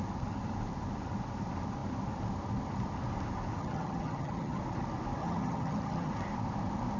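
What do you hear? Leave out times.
Steady engine and tyre rumble heard inside a moving car's cabin, picked up by a dashcam.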